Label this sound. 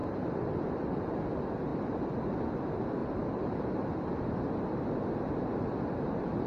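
rushing noise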